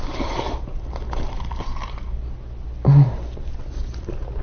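Close-miked chewing of a big mouthful of rice wrapped in raw laver (gim) with eggplant and fish cake, with short wet mouth clicks throughout. About three seconds in comes a brief low hum.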